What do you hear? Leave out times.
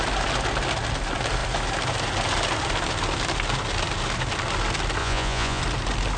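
Heavy rain pelting a car's roof and windshield, heard from inside the moving car as a dense, steady hiss over the low rumble of the car.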